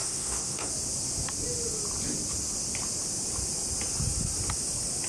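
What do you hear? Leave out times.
Steady high-pitched insect drone.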